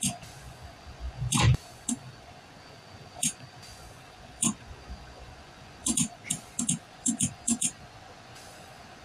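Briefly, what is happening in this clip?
Computer mouse buttons and laptop keyboard keys clicking at an irregular pace.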